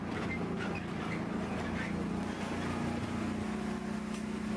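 Engine of a John Deere riding lawn tractor running steadily as the tractor is driven.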